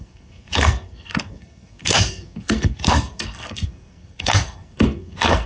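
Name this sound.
slime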